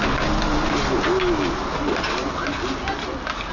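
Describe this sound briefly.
Two spatulas scraping and clicking on a hot flat-top griddle as fried rice is stirred and tossed, over a steady sizzle.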